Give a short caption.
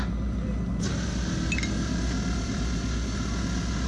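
Fishing boat engine running steadily with a low rumble.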